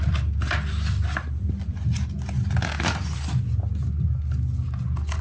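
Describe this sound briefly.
Pages of a hardback picture book being handled and turned, paper rustling and brushing in short scattered bursts over a low steady hum.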